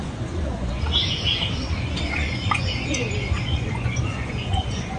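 Small birds chirping in short scattered calls, with a dog lapping water from a puddle in a few wet clicks, over a low steady rumble.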